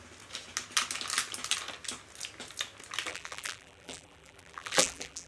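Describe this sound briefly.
Plastic packaging crinkling and rustling as a small bagged parcel is handled and opened.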